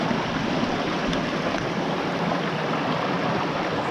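A shallow mountain stream running over and between boulders, a steady rushing, babbling flow of water.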